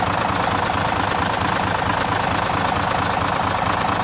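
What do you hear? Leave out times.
Mitsubishi Aero Midi bus's 6D17 inline-six diesel engine idling. It grows steadily louder as the open rear engine compartment is approached.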